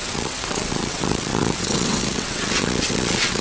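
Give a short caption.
Domestic cat purring steadily and softly, a continuous low, pulsing rumble: a contented purr from a cat so happy she is drooling.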